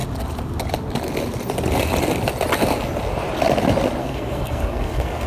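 Cruiser skateboard's wheels rolling over rough asphalt: a steady gritty rumble with a few clacks, the loudest a little before three and a half seconds in.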